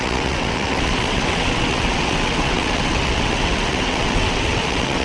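Steady rushing of river water pouring over a low dam's spillway, an even, unbroken wash of sound.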